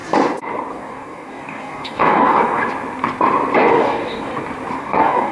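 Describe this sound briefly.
Tennis ball struck by rackets and bouncing on the court during a baseline rally.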